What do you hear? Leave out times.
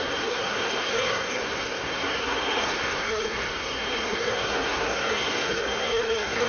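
Hoover FloorMate hard-floor wet cleaner running steadily as it is pushed back and forth over a wet laminate floor, its suction motor holding a steady whine.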